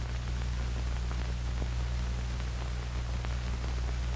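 Background noise of an old film soundtrack: a steady low hum under hiss, with faint scattered crackles.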